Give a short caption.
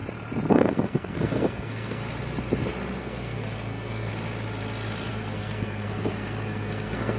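Diesel engine of a 1992 Case 580 Super K backhoe, a Case 4-390 four-cylinder, running as the machine drives past.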